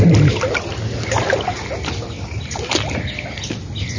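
Water trickling and lightly splashing in shallow water as hands feel about for fish, with a single sharp click about three seconds in.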